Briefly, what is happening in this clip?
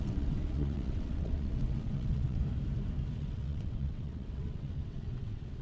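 Steady low rumble of a car driving in the rain.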